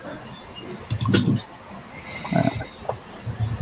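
A lull with a few faint clicks and brief soft vocal sounds, about a second in, halfway through and near the end.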